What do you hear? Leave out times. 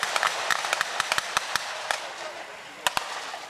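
Blank gunfire from a battle reenactment: scattered single shots.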